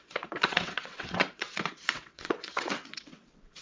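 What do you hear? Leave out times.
Brown kraft-paper envelope being torn open and crumpled by hand.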